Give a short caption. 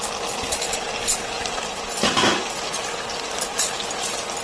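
Tomato-masala gravy simmering in a pan under a heap of chopped greens: a steady bubbling hiss with faint small pops, over a steady low hum.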